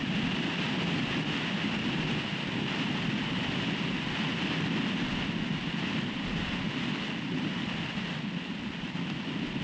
fine weather coming in from the West. Stiff breeze and a great sunset. Down on the beach a very exciting art installation was taking place as the breeze shaped and reshaped the sand into extraordinary designs. I put 2 contact microphones with the plates facing the oncoming sand and here for your delight a delectation is the soundtrack to the West Wind installation.
We're here courtesy of the Wildlife Sound Recording Society and their knowledge, enthusiasm and willingness to share skills and techniques with a sound faffer has been great.
21 May 2018, 20:38